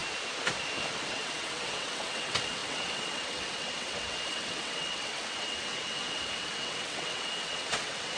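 Tropical forest ambience: a steady high hiss with one thin, steady insect tone held throughout, and three short sharp snaps from footsteps in the leaf litter.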